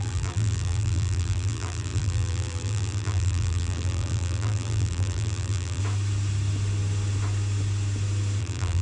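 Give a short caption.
Shoe finishing machine running with a loud, steady electric-motor hum as a leather sole is worked against its spinning wheel.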